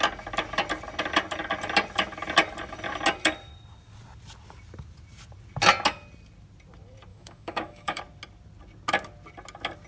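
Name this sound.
flywheel trainer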